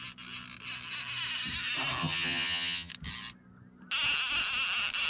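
Baitcasting reel being cranked while fighting a hooked lake trout: a fainter whirring hiss at first, then, after a short lull, loud and close to the reel about halfway through.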